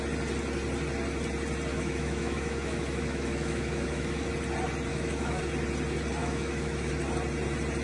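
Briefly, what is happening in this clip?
Vehicle engine running steadily, a constant drone, while it hauls a submerged pickup truck up a boat ramp on a line.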